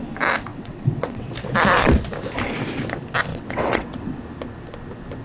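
Rustling and scuffing from handling a newborn kitten on an absorbent pad: a rubber-gloved hand moving a nursing bottle about and the kitten shifting and crawling. The noises come in a few short bursts, the longest about one and a half seconds in.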